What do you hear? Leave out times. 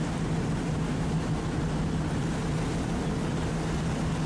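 Fishing boat's machinery droning steadily, a low hum under a constant rush of sea and wind.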